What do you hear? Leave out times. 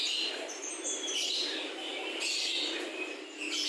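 Javan myna calling.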